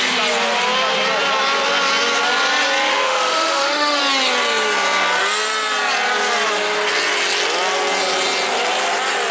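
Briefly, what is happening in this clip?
Several midget race car engines running together at racing speed, each one's pitch repeatedly rising and falling as the cars rev and pass by, with the notes overlapping.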